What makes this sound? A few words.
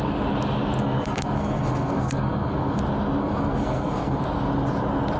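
split ring pliers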